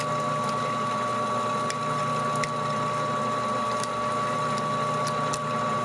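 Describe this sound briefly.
Metal lathe running at low speed, turning a 3D-printed plastic bevel gear set: a steady motor whine and hum, with scattered light clicks from the plastic teeth and a strand of plastic filament in the mesh.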